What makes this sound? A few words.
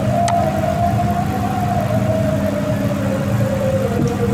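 computer mouse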